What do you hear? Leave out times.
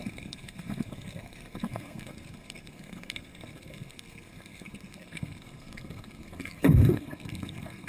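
Muffled underwater sound through an action camera's waterproof housing: a steady low wash with several dull thumps.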